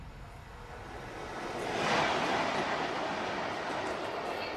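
Train passing on the line, its rushing noise swelling to a peak about two seconds in and then slowly fading, with a faint high squeal near the end.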